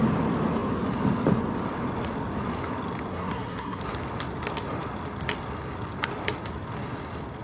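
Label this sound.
bicycle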